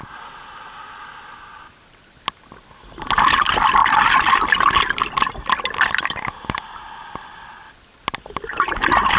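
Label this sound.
scuba bubbles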